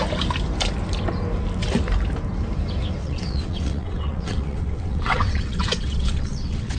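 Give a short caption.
Wet mud and water squelching and sloshing, with scattered small splashes and clicks, as an arm digs down into a deep, flooded mud crab burrow.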